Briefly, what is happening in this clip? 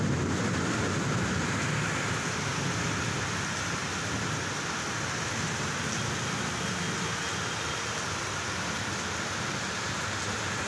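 Heavy rain pouring onto wet pavement and foliage in a dense, steady hiss.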